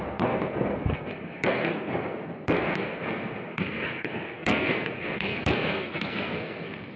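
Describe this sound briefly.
Aerial fireworks and firecrackers going off: a dozen or more sharp bangs at irregular intervals over a continuous crackling.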